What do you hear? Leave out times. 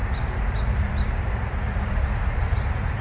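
Small birds chirping in repeated short runs of high notes over a steady low background rumble, with a few brief rustles.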